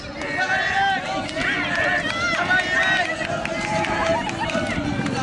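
A horse-race commentator calling the finish in Polish, speaking fast and excitedly without a break.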